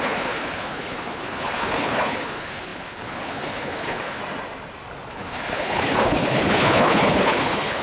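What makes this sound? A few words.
surf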